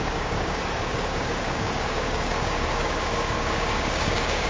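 Heavy rain pouring steadily, a dense even hiss that grows a little louder over the last couple of seconds.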